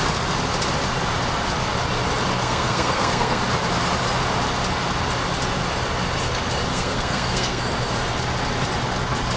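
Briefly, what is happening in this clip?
Inside a LiAZ-5256.13 bus at highway speed: its engine drones steadily under loud tyre and road noise, with a few light cabin rattles.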